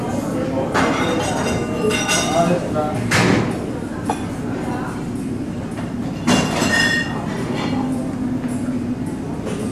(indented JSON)
{
  "title": "Bergerhausen, Essen, Deutschland - zornige ameise",
  "date": "2010-05-17 18:45:00",
  "description": "drago restaurant in der zornigen ameise, zornige ameise 3, 45134 essen",
  "latitude": "51.43",
  "longitude": "7.06",
  "altitude": "62",
  "timezone": "Europe/Berlin"
}